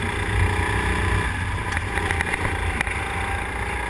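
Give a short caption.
Go-kart engine running hard, its pitch climbing several times as it pulls along the straights and dropping briefly where the driver lifts off for corners, with wind rumbling on the kart-mounted camera's microphone.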